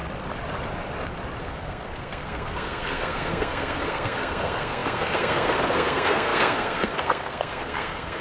萊萊地質區, Gongliao District - waves and Rocks
Rocks and waves, Very hot weather, Traffic Sound
Zoom H6 MS+ Rode NT4